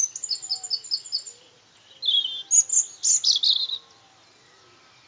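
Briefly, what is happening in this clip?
Birds chirping and singing in spells of quick, high-pitched notes and trills.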